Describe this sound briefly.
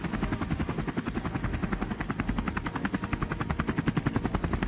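A steady, fast mechanical chopping noise, even throughout with no pauses.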